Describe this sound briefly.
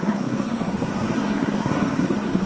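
Steady drone of a boat's engine running out on the river.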